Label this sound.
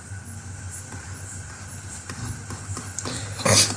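room tone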